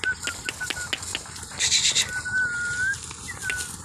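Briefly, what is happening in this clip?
Beetal goat kids cropping grass close by: sharp, irregular tearing clicks as they bite and pull the blades.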